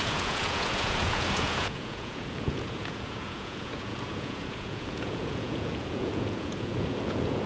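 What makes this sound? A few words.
thunderstorm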